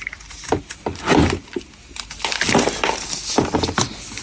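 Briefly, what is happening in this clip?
Snap-off utility knife blade scraping dry mocha clay, shaving off crumbly flakes in irregular strokes, with a few louder, sharper scrapes.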